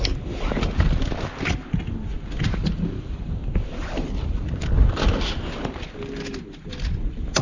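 Wind buffeting the microphone, strongest at the start, with scattered clicks and knocks from a rod, spinning reel and boat being handled; one sharp click near the end.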